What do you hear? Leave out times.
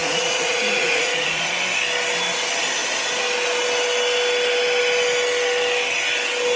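Revlon One-Step hair dryer brush running on its high setting: a steady motor hum over a rush of blown air as it is pulled through hair.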